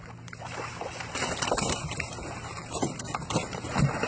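Splashing and dripping water as a fishing net with fish in it is hauled hand over hand over the side of a small boat, with scattered knocks and thuds on the boat; a louder knock comes near the middle and another near the end.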